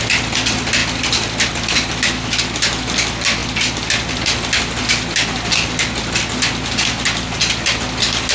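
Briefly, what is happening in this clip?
An old stone flour mill (atta chakki) driven by a 25 HP electric motor through a long flat belt, running.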